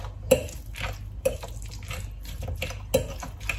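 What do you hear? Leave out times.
A fork stirring a wet filling of tuna, chopped hard-boiled egg and tomato sauce in a glass bowl: irregular sharp clinks of metal on glass with soft squishing in between.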